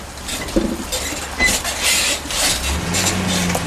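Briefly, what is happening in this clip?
Low steady drone of a vehicle on the move, with scattered clicks and light rattles over it.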